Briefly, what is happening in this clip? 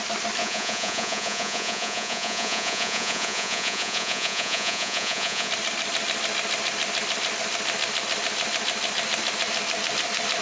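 CAS38 paper folding machine with SKM36 delivery running steadily: a constant machine hum with a rapid, even ticking of sheets feeding through.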